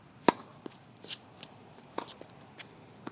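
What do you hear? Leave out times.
Tennis rally: the sharp pops of a racket striking the ball.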